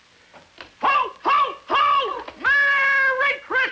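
About a second of near silence, then high-pitched children's voices calling out in several short, rising-and-falling cries and one long held cry.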